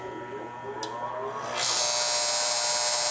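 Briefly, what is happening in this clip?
Samsung microwave oven with its cover off: keypad beeps.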